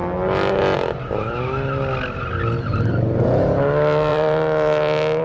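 A car engine revved hard while the car spins, with tyres squealing. The revs waver, dip about a second in and again near the middle, then hold high.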